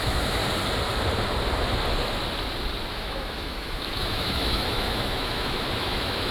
牛角港, Nangan Township - sound of the waves
Small port, sound of the waves